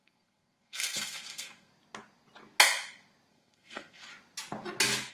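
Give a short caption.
Aluminium foil crinkling in a series of short, sharp crackling bursts as it is gripped and folded by hand.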